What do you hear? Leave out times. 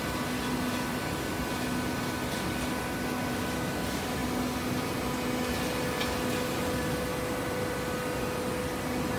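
Horizontal hydraulic baler running.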